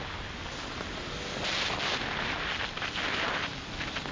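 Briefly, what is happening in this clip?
Wind buffeting a helmet-mounted camera's microphone during a dirt bike ride, a rushing hiss that comes in gusts, with no clear engine note standing out.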